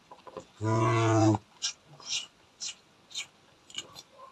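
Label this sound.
cow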